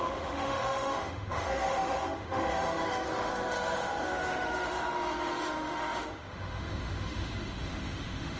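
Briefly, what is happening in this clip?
BNSF coal train's locomotive air horn sounding several long blasts, a chord of several tones, growing louder as the train approaches.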